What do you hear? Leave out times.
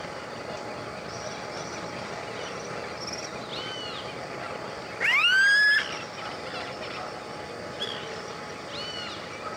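Smooth-billed ani calling.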